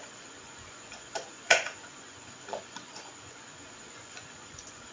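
A handful of faint, sharp clicks from a screwdriver turning out the screws that hold an ultrasonic nebulizer's control circuit board in its plastic housing. The loudest click comes just under two seconds in.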